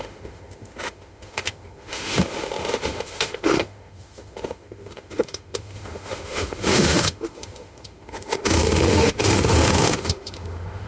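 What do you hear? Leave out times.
A cardboard shipping box being opened by hand: packing tape torn off, cardboard flaps scraping, and tissue wrapping paper rustling, in irregular bursts.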